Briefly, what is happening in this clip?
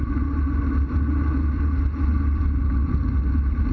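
Wind buffeting the camera's microphone at speed on a fast road descent, a steady low rumble with a faint constant whistle-like tone above it.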